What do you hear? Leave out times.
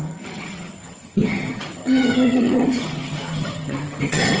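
Plates and serving utensils clinking as food is dished out onto plates.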